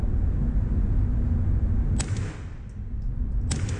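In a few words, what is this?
rifle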